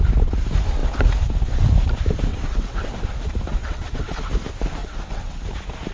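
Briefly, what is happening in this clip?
Wind buffeting the microphone, with skis scraping and chattering over bumpy, sun-cupped spring snow.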